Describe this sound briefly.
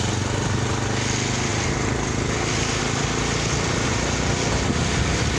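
Motorcycle engine running at a steady pace while riding, with wind and road noise on the microphone.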